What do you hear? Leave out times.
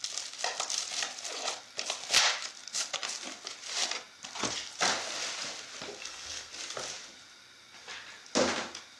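Plastic wrapping crinkling and rustling as sealed trading-card hobby boxes are handled, with irregular sharp clicks and taps throughout.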